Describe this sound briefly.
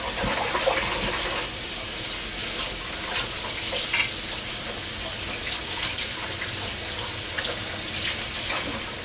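Kitchen tap running steadily into a sink while hands are washed under it.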